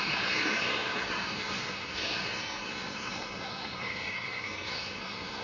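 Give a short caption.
Loud city street noise of traffic and vehicle engines, with a steady hiss.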